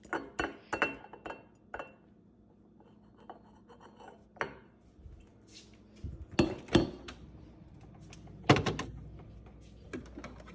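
Glass bottles and kitchen things clinking and knocking as they are handled on a granite counter, a dozen or so separate clicks and knocks, some ringing briefly. About two-thirds of the way in comes a louder knock with a rattle as the refrigerator door is opened.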